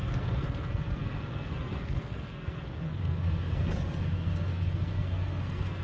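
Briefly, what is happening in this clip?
Diesel engine of a 2005 Blue Bird Vision school bus running under way, heard from the driver's seat, with road and cabin noise. It is a steady low drone whose pitch changes in steps a few times.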